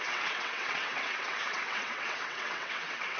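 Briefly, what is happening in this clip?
Audience applauding steadily.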